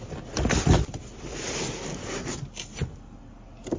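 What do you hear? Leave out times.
Cardboard box sliding out of an outer cardboard shipping box, scraping and rustling.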